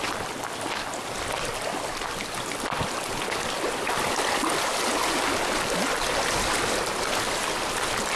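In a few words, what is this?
sea waves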